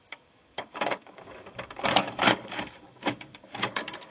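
JVC HR-A37U VHS video recorder taking in a cassette: an irregular run of clicks and clunks from the tape-loading mechanism, starting about half a second in.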